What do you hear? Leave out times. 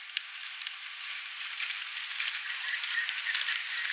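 Hoofbeats of a horse cantering on dry, dusty ground: a run of soft irregular thuds and crackles that grows louder as the horse comes closer.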